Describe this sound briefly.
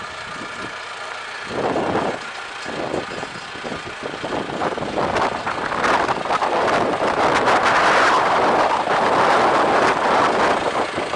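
Case IH 1685 tractor's four-cylinder diesel engine running as the tractor drives over gravel.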